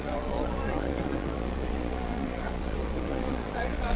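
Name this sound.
crane engine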